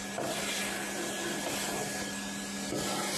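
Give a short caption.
Numatic Hetty canister vacuum cleaner running with a steady hum, its metal wand nozzle drawn over wooden shelves sucking up sawdust and grit. Several short hissing rushes come as the nozzle meets the surface and takes in debris.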